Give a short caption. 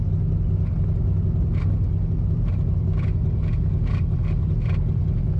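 A 1979 Mooney M20K's piston engine and propeller hum steadily in the cabin.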